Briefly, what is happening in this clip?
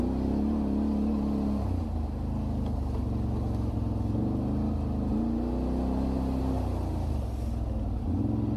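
Off-road vehicle engine running under changing throttle, its pitch rising and falling over and over.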